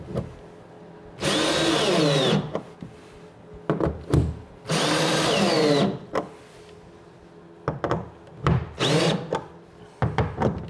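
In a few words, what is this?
cordless drill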